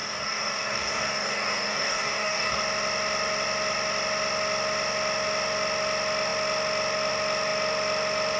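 AirLift SmartAir II's small frame-mounted air compressor running steadily, a high whine over a lower hum, automatically inflating the LoadLifter air bags once the height sensor registers weight on the trailer. It stops abruptly near the end.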